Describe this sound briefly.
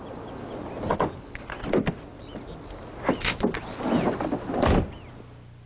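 Car door handled: a few latch clicks and knocks.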